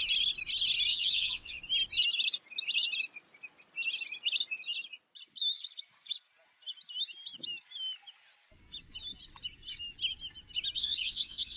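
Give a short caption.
A flock of lesser whistling ducks calling: a dense chorus of high, thin whistles running together into many quick short notes.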